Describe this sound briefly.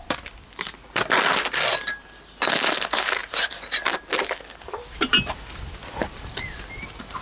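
Chickens.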